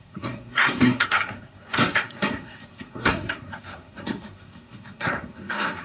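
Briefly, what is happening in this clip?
Glass baking tray of glass custard ramekins knocking and scraping against the oven rack as it is slid in and pushed into place: a run of separate knocks and clinks.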